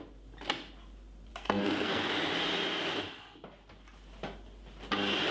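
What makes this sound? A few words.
blender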